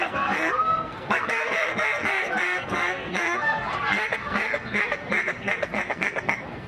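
Hand-blown duck call sounding a series of quacks, with a quick run of short notes in the middle of the sequence.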